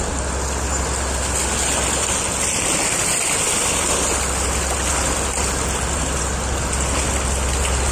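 Diesel engine of a motor barge passing close by, a low steady drone that grows slowly louder as the stern draws level, over water churned by its wash sloshing against the bank, with a brief rush of splashing about three and a half seconds in.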